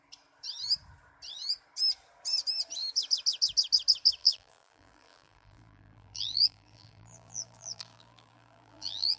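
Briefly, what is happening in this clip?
Male olive-backed sunbird singing vigorously.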